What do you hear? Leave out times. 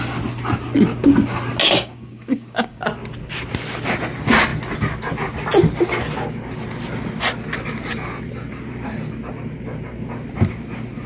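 An Alaskan Malamute and a Blue Bay Shepherd play-wrestling: irregular bursts of dog vocalising and scuffling.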